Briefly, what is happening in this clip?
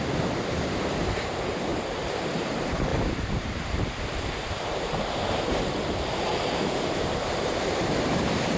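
Rough ocean surf surging and breaking over the rocks below, a continuous rush that swells and eases, with wind buffeting the microphone.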